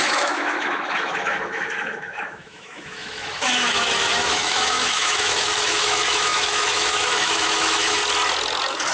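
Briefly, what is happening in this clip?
Homemade circular sawmill with a 52-inch, 32-tooth blade ripping a pine log: three loud cuts, each a rush of noise with a high ringing whine.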